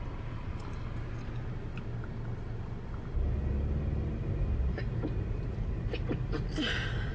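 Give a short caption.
Car cabin noise while driving.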